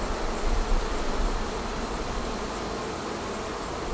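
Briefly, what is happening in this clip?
Honeybees buzzing in a steady hum, a colony crowded outside the hive and feeding on honey spilled during extraction.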